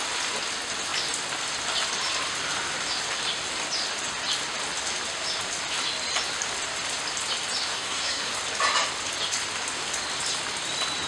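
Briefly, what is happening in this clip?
Steady rain falling on leaves, with single drops ticking close by and an occasional sharper drop hit. A few short bird chirps come through the rain now and then.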